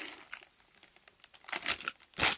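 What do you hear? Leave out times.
A cardboard figure box being opened and unpacked by hand: scattered taps and scrapes of the cardboard flaps and insert.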